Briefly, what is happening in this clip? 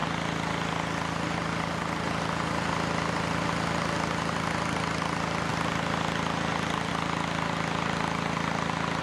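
Farm engine running at a steady speed, driving a portable grain auger while grain is loaded, with a steady rushing noise over the engine's hum.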